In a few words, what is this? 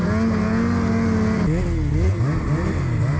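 snowmobile engine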